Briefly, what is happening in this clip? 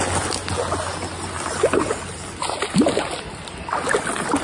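Water splashing in a string of short, irregular bursts.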